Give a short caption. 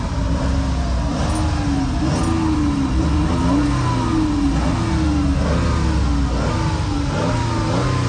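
Jeep Grand Cherokee exhaust fitted with aftermarket straight-through mufflers in place of the stock silencer, with the engine blipped while standing.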